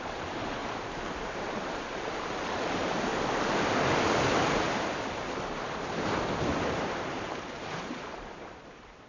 芹壁村, Beigan Township - At the beach
Sound of the waves, At the beach
Zoom H6 +Rode NT4